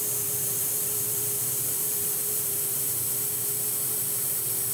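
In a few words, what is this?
spray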